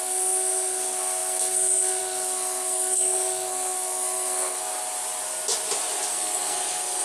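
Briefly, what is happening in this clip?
Electrolux Slimline 185 vacuum cleaner motor running steadily with a whine, with a few sharp clicks.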